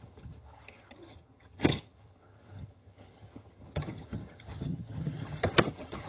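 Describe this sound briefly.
Large cardboard box being opened by hand: flaps pulled open and cardboard scraping and rustling, with several sharp knocks.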